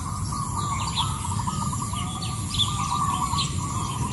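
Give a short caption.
Birds calling in the trees.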